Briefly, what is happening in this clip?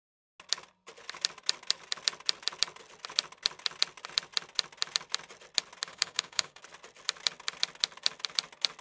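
Typewriter keys clacking in quick runs of sharp clicks as text is typed out, with a few short pauses.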